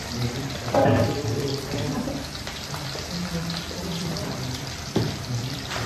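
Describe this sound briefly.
Oil sizzling in a wok on a gas burner, a steady hiss.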